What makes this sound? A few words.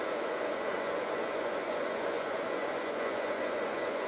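dust extractor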